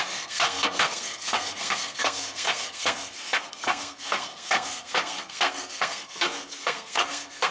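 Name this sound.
grill grate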